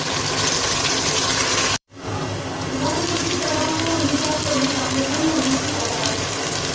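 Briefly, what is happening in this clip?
Chicken karahi sizzling and frying in its oil in a wok during the bhunai, cooked down over a medium flame and stirred with a wooden spatula, with a fine crackle throughout.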